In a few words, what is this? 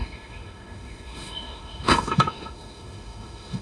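brick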